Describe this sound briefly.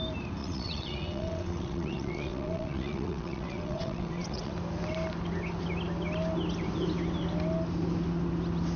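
Birds calling outdoors.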